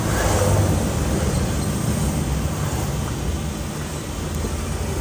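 Engine hum and tyre noise heard inside the cabin of a car driving steadily along a road.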